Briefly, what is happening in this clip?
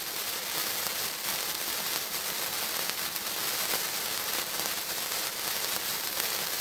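Two 16 cm sparklers burning with a steady crackling fizz, mostly high-pitched.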